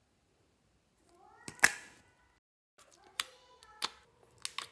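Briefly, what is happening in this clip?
Hands working purple glitter slime: sticky crackling, squishing and wet popping as it is pulled and folded, with sharp plastic clicks from a slime tub.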